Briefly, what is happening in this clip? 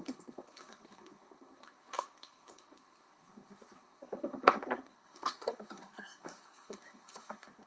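Chinese mantis chewing a wolf spider: soft, irregular crunching and clicking from its jaws.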